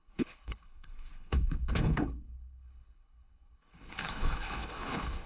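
A few sharp knocks and thuds, a second and a half to two seconds in, then, from about four seconds in, a longer stretch of rustling and handling noise with more knocks in it.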